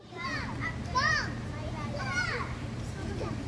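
Young children's voices: three short high-pitched calls, the loudest about a second in, over a steady low hum.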